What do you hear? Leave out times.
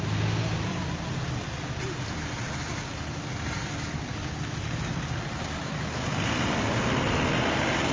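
A 4x4 pickup's engine running steadily with a few short rises and falls in pitch.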